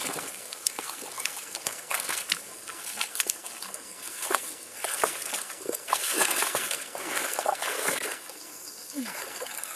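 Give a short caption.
Hands splashing and sloshing through shallow stream water in irregular bursts, one after another.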